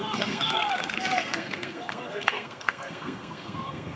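Footballers and onlookers shouting short calls across an outdoor pitch, with two sharp knocks in the second half.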